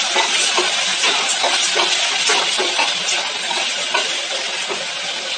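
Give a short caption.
A metal ladle stirring raw mung beans through sautéed onion and tomato in a stainless steel pot.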